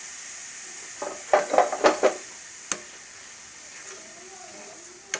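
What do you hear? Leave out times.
Coconut, green gram and melted jaggery sizzling in a pan while being stirred with a wooden spatula.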